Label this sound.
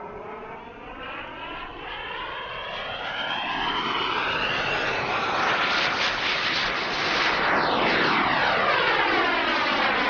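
jet turbine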